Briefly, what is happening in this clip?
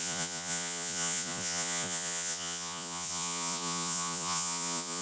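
Stihl FS 120 two-stroke brush cutter running at cutting speed through thick cogon grass.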